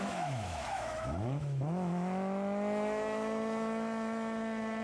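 Peugeot 205 hatchback driven hard through a bend: its tyres squeal as the engine revs drop away. About one and a half seconds in, the engine picks up and revs high and steady as the car accelerates away.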